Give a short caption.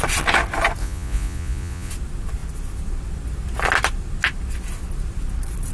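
A tarot deck being shuffled by hand.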